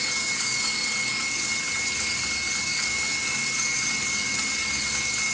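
Electric mixer running at full speed, beating eggs and yolks: a steady whirring with a constant high whine over it.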